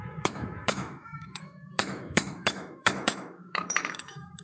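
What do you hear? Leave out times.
Hammer striking a steel punch to drive the pivot rivet out of a pair of rusty pliers resting on a steel block.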